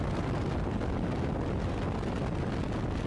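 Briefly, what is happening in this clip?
Loud, steady rush of wind and aircraft engine noise at the open jump door of a skydiving plane in flight, buffeting the camera microphone.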